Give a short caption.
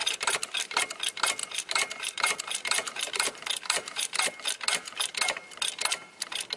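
Hydraulic floor jack being pumped by its handle to raise a car.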